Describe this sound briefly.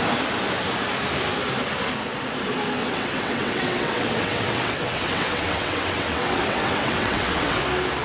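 N-gauge model trains running on the layout: a steady whirr and rattle of small motors and wheels on track, with no breaks.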